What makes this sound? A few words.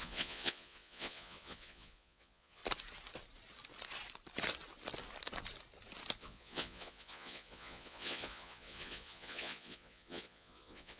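footsteps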